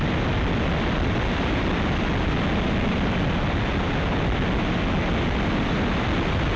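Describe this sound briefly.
Motor and propeller of a model thermal glider running at a steady pitch.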